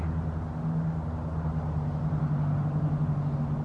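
A car engine idling, a steady low hum.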